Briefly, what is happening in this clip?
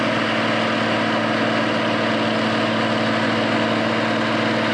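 John Deere WA-14 four-wheel-drive tractor's diesel engine running steadily under load as it pulls a 12-bottom plow, a constant, even note.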